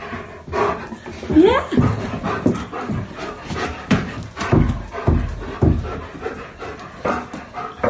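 German Shepherd panting fast and hard in excitement, with a short rising whine about one and a half seconds in.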